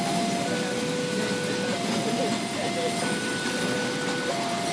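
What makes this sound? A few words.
crossing alarm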